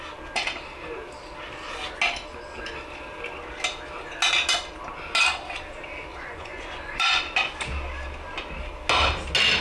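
Metal fork and spoon clinking and scraping on a ceramic plate: several short, sharp clicks at irregular intervals.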